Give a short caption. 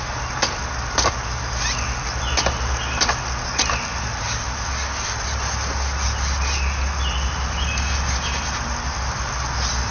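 Towel wiping the edges and frame of a window screen held upright.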